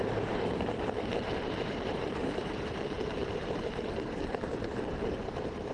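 Drift trike riding on asphalt: a loud, steady rolling noise that eases off slightly near the end.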